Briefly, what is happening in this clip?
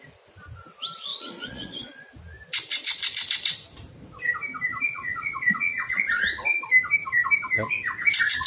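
Cucak ijo (greater green leafbird) singing.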